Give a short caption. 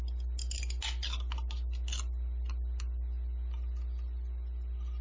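Scattered clicks and light knocks from hands handling things at a desk.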